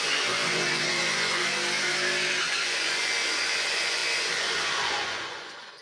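Table-mounted jigsaw motor running steadily, then switched off and winding down with a falling pitch over the last second or so.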